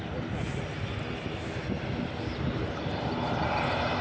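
Airbus A320 jet engines rumbling as the airliner rolls out on the runway after landing. The engine noise swells near the end.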